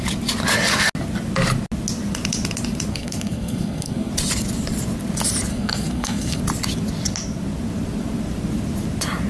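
Close-miked handling of a paper cosmetics box and a lip tint bottle: scattered light clicks, taps and rustles, among them the tint's cap and applicator wand being pulled open, with a sharper click about a second in.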